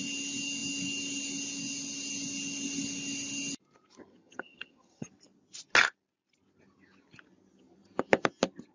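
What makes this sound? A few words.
sand mould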